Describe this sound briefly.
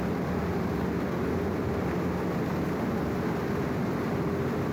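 Wheat cleaning and flour mill machinery running: a loud, steady mechanical drone with a constant hum and the rush of grain over vibrating sieve screens.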